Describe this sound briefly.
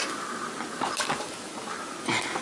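A few faint, scattered clicks over near silence as fingers handle a short piece of model railway track and pull a fishplate (rail joiner) off the rail end.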